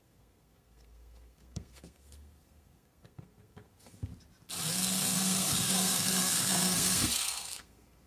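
Cordless drill spinning up and running for about three seconds, boring a small hole through a model railroad turnout's ties for a locator nail, then stopping. Light clicks and taps of handling before it, and a couple of sharp taps near the end.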